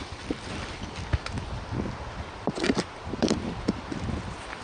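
A few light knocks and clicks, three sharper ones close together around the middle, over a quiet background.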